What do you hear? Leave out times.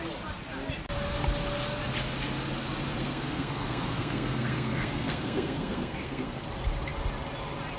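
John Deere tractor's diesel engine running, heard across several abrupt cuts.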